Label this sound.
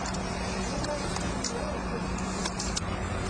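background noise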